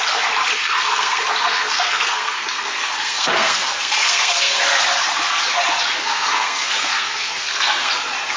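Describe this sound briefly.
Whey splashing and trickling into a stainless steel cheese vat as fresh curd is scooped and pressed by hand into plastic moulds.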